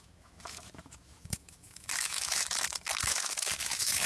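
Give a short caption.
Foil trading-card pack wrapper being torn open and crumpled.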